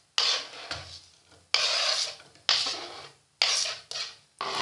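A knife scraping chopped tomato, green chilli and onion off a plastic chopping board into a bowl of beaten eggs, in about five strokes roughly a second apart.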